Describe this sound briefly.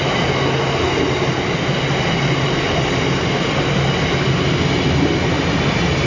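Freight train of empty bogie tank wagons rolling past at speed.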